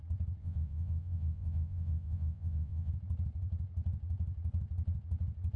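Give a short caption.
Harley-Davidson Heritage Softail's air-cooled V-twin idling steadily with a fast, pulsing exhaust beat.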